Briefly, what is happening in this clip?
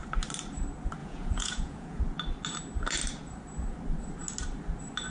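Light metallic clicks and taps at irregular spacing.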